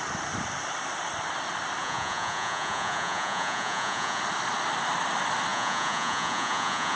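Small rain-fed waterfall rushing steadily over rock, a constant hiss of falling and flowing water that grows slightly louder toward the end.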